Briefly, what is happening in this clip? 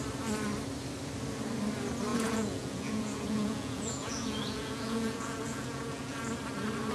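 Dense, steady humming of a honeybee colony in an opened hive box; the hum wavers slightly in pitch as the bees stir on the exposed frames. A few sharp knocks and scrapes come from the hive tool prying at the wooden frames.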